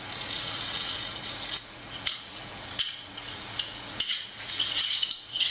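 Soundtrack of a projected film playing over a hall's speakers: a series of sharp clicks and clinks of handled equipment, coming thick and fast in the second half, over a steady low hum.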